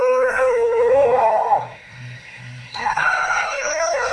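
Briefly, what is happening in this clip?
A dog left home alone howling.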